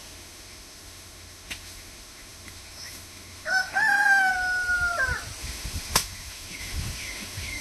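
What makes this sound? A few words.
rooster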